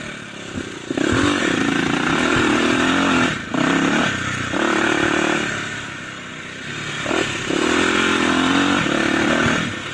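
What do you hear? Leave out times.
Kawasaki dirt bike engine being ridden hard on rough singletrack.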